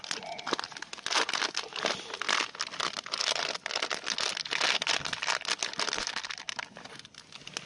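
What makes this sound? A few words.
plastic packaging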